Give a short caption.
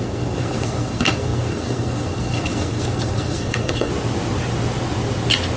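Thick cardstock game tiles handled on a wooden tabletop: a few light taps and clicks as a tile is picked up and set down.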